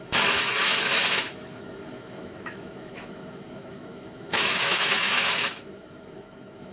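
Cordless drill boring a bolt hole in the snowblower's steel frame for the engine mount, run in two bursts of about a second each, four seconds apart.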